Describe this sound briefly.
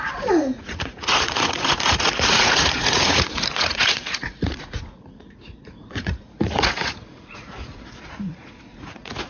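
Cardboard takeaway boxes and their paper liners being opened and handled.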